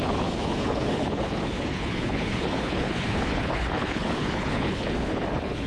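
Atlantic surf breaking and washing up over the sand in a steady wash of noise, with wind buffeting the microphone.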